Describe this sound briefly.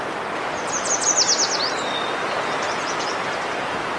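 Barn swallows twittering.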